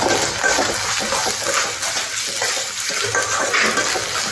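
Chopped onions with ginger-garlic paste frying in oil in a stainless-steel kadai, stirred with a metal slotted spoon: a soft sizzle with irregular scrapes and clinks of the spoon against the pan as the onions are sautéed.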